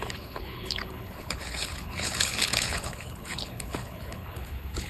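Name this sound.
resin lumps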